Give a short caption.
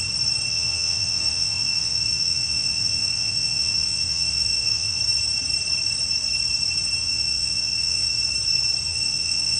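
Insects calling in one steady, unbroken high-pitched drone with a fainter overtone above it, over a low rumble.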